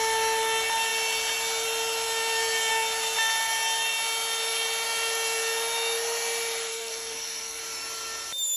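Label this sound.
router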